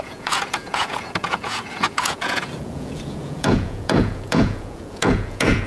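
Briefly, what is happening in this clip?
Split wooden shingles knocking and clattering against one another as they are handled.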